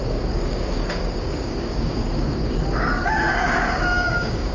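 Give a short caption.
High, steady insect drone.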